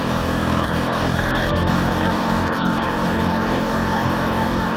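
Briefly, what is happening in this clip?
Homemade bandsaw mill's Kohler engine running steadily as the band blade saws along a log.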